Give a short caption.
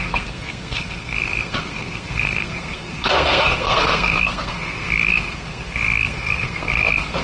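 Hands rummaging through metal trash barrels.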